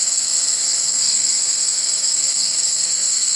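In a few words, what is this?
insects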